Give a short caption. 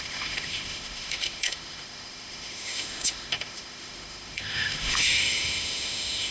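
Sharp clicks and knocks of a fishing rod and reel being handled on a plastic kayak.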